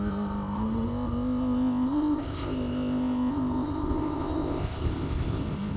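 Motorcycle engine pulling away under throttle. Its note climbs, drops sharply at an upshift a little under two and a half seconds in, and climbs again. About four and a half seconds in it falls back in steps as the throttle eases, all over a steady rush of wind and road noise.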